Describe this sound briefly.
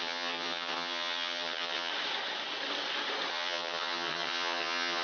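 00 gauge model Warship diesel locomotive running on the layout's track pulling a rake of wagons: a steady whir of the small motor and wheels with faint ticking over the track, growing slowly louder as the train comes nearer.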